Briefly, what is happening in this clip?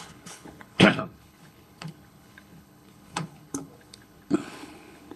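Scattered light clicks and knocks as a hand-held metal rod is handled against the cast body of an injector pump, over a faint steady hum.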